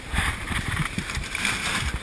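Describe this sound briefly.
Wind rumbling on the microphone.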